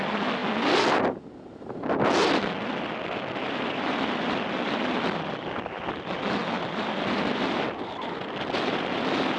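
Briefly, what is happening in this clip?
Wind rushing over the microphone of a riding motorcycle, with the engine running underneath.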